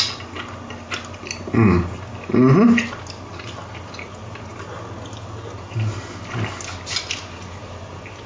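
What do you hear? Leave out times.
Metal spoon clinking and scraping on a plate while someone eats.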